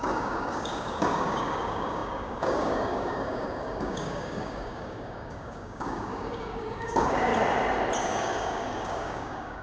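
A tennis ball struck hard with a racket on an indoor hard court, each hit echoing through the hall. The two sharpest hits come about half a second in and about six and a half seconds in, with softer knocks in between.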